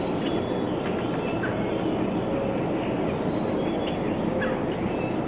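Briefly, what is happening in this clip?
Wild birds calling and singing, short chirps, whistled notes and quick falling trills scattered throughout, over a steady, dense background rush.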